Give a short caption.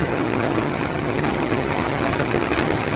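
Steady rainy-season (jangma) rain falling on wet garden leaves, an even, unbroken hiss of drops.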